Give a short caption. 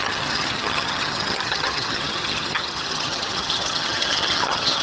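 Chili sauce and chicken frying and sizzling in a pan on a portable gas stove, with the burner's steady hiss and spatula scrapes and clicks on the metal pan.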